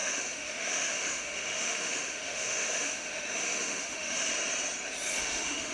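Loaded covered hopper cars of a freight train rolling past at speed: a steady roar of steel wheels on rail that swells and fades about once a second.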